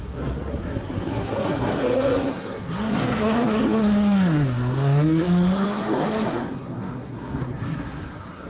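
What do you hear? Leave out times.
Classic cars accelerating hard away from a start line one after another, each engine revving up with a steeply climbing pitch as it pulls away.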